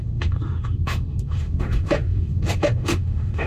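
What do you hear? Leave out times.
A series of sharp, irregular knocks and clicks, about seven in all.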